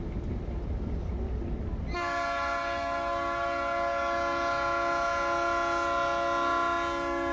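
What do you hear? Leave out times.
Diesel freight locomotive's multi-tone air horn sounding for a road crossing.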